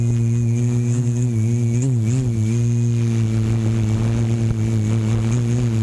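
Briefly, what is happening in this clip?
Multirotor drone's electric motors and propellers buzzing loudly, heard from a camera mounted on the drone itself.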